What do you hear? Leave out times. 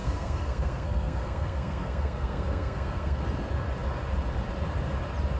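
GE Dash 9-44CW diesel-electric locomotive idling at a standstill: a steady, deep rumble.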